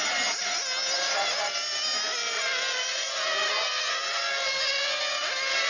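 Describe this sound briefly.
Several 1/8-scale RC racing cars' small nitro engines running at high revs together, each one's pitch rising and falling as the cars accelerate and slow through the corners.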